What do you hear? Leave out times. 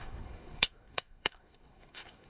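Sharp metallic clinks of a metal digging tool striking rock.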